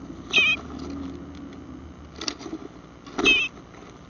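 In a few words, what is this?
bluebird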